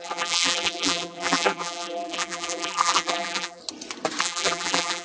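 Plastic bubble mailer being slit open with a utility knife and rummaged through by hand: irregular crinkling and tearing of the plastic with sharp crackles, broken by a short pause about three and a half seconds in.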